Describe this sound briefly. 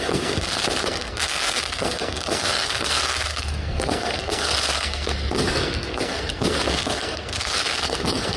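Consumer 200-gram fireworks cakes and shells going off in quick succession: many sharp bangs and pops, with stretches of hissing crackle between them.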